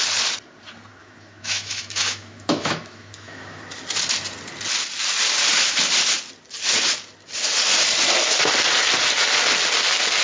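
Thin plastic bag rustling and crinkling as it is handled and shaken to coat horse mackerel pieces in flour. A few short rustles come first, then a longer stretch of steady crinkling from about halfway in until near the end.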